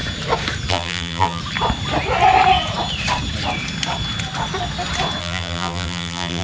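Village chickens clucking, with a louder squawk about two seconds in and scattered light knocks.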